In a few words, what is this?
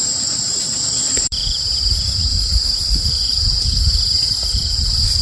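insects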